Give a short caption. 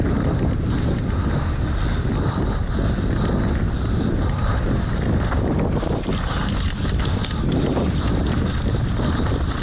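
Wind rushing over the microphone of a mountain biker's camera while riding, over a steady low rumble with scattered rattles and clicks.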